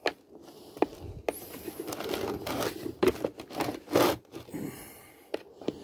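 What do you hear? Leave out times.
A thin screwdriver scraping and prying at a plastic latch on a Philips Performer Pro vacuum cleaner's housing: irregular clicks and scrapes of hard plastic.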